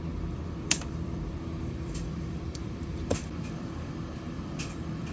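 Wire cutters snipping through a thin red wire: one sharp click about half a second in, then a few fainter clicks of the tool, over a steady low hum.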